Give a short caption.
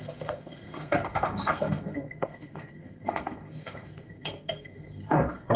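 Dishes and cutlery clinking and clattering as they are handled and set down.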